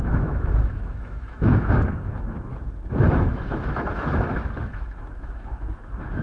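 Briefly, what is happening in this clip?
Off-road trophy truck crashing and rolling over at high speed: a series of heavy crashing impacts.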